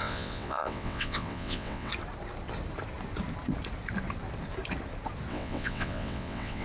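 Close-up mouth sounds of people eating rice and curry by hand: wet chewing and lip smacks, with many small scattered clicks and one louder short sound about half a second in.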